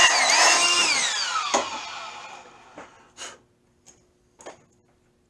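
Cordless drill motor running at full speed with a steady high whine, easing off and picking up again about half a second in, then winding down with a falling pitch over the next second or two. A few light knocks follow near the end.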